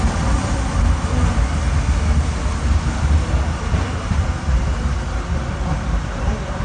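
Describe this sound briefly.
Renfe ex-class 440 electric multiple unit pulling out of the station: a steady low rumble of wheels on the track, with a slowly rising whine from the traction motors as it gathers speed.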